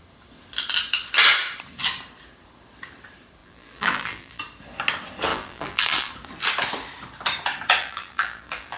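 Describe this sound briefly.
Sharp plastic clicks, snaps and taps as a Kindle e-reader's screen is pried off its frame with a plastic pry tool on a plastic cutting board. They come at irregular intervals.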